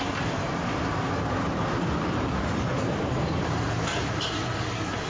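Steady street traffic noise, with a few sharp clicks from bowls and hands working over a large aluminium cooking pot as spice pastes and green chillies are added to raw chicken.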